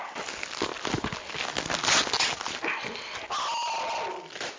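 Thin plastic bag crinkling and rustling as it is pulled and crumpled off a taped cardboard parcel. About three and a half seconds in, a dog gives one short bark.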